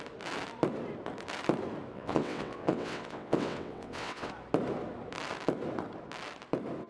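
Aerial fireworks going off: sharp bangs about twice a second over a steady crackle of bursting stars.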